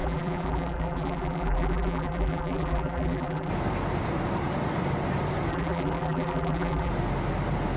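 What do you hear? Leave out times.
Airliner cabin noise in flight: a steady low drone of jet engines and rushing air, even and unchanging.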